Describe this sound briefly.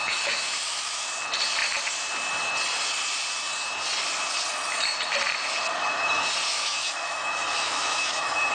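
Automatic bottle labeling machine running, its conveyor carrying glass bottles through the labeling station. A steady mechanical noise with a high-pitched whine, and irregular clicks and knocks from the bottles and mechanism.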